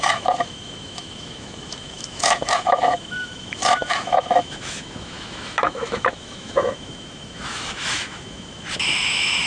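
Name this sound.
knife chopping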